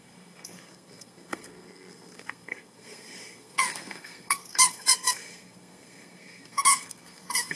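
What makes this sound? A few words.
squeaky toy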